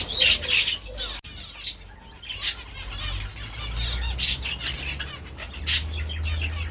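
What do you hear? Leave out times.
Many small aviary birds chirping and twittering together, with wings fluttering.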